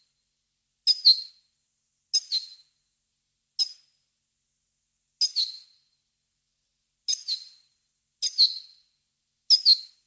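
European goldfinch (Carduelis carduelis) giving seven short, high-pitched call phrases, each under half a second, spaced a second or two apart with silence between.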